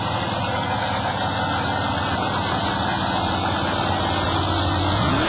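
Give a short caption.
Lifted mud truck's engine revving hard as it ploughs through a mud pit, growing louder as it comes close.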